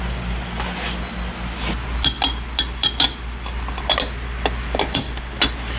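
Glass casserole lid clinking against its dish as it is set on and settled: about a dozen sharp clinks over three and a half seconds, starting about two seconds in, over a steady low hum.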